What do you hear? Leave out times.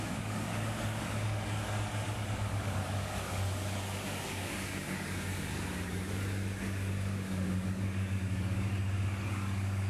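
Heavy diesel truck engines running steadily under load as the trucks climb a steep grade: a continuous low drone.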